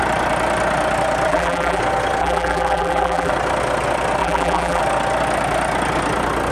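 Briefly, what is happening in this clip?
1996 Ford L9000 log truck's diesel engine idling steadily.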